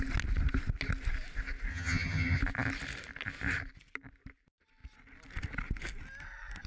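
Toboggan wipe-out in snow: a sled sliding and scraping over packed snow with a jumble of knocks and thuds as the riders tumble and the camera is jostled in snow and clothing. The noise stops suddenly about four seconds in, and after a short near-silent gap there are soft rustles and a brief child's voice near the end.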